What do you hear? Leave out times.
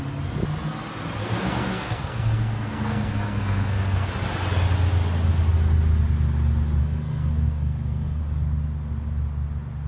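BMW E34 540i's V8 engine running with a deep rumble, its revs rising and falling several times.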